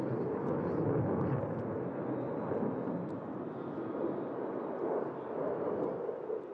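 Jet noise from an F-35A Lightning II's single F135 turbofan as the fighter pulls a tight turn: a loud, steady rumbling rush that swells about one and a half seconds in and eases slightly later on.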